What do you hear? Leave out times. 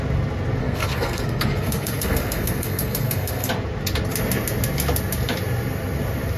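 Water poured into a nonstick pan on a gas stove, over a steady low rumble, with a few sharp clicks along the way.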